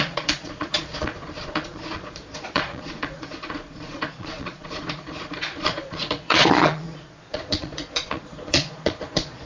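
Small plastic clicks and rattles as a Nerf blaster's plastic shell and its screws are handled during disassembly, with one louder clatter about two-thirds of the way through.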